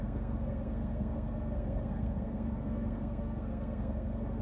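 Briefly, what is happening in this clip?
Steady low hum of an idling engine, with a constant tone that never changes.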